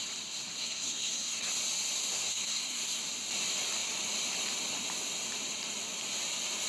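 Pull-string colour smoke grenades hissing steadily as they pour out smoke: an even, high hiss whose highest part drops away near the end, with a few faint ticks.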